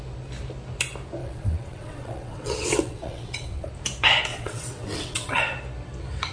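A person slurping instant noodle soup from a spoon, about four slurps, with a few sharp clicks of a spoon and chopsticks against a ceramic bowl. A steady low hum runs underneath.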